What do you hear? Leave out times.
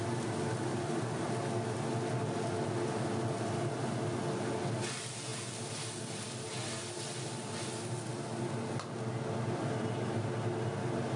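Food sizzling and being stirred in a large cooking pot, over a steady hum, with a couple of sharp knocks.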